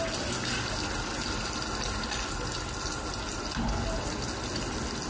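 Tomato and vegetable sauce simmering in a frying pan while a silicone spatula stirs it, a steady low sizzle and scrape with a few faint ticks. One sharp knock comes about three and a half seconds in.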